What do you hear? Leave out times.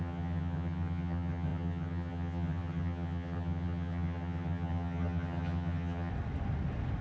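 Steady low rumble of a car in motion heard inside the cabin, road and engine noise at an even level throughout, with a faint steady hum above it.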